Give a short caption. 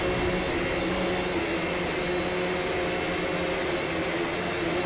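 Syma X5SC quadcopter's motors and propellers whining in flight, heard close up through its onboard camera. The loud, steady whine drifts slightly up and down in pitch as the throttle changes.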